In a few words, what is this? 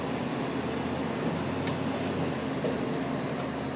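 street noise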